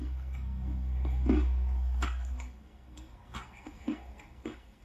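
Close-miked chewing of crispy thin-crust pizza: a string of short wet mouth clicks and crunches, several a second. A low rumble runs under the first two and a half seconds, then fades.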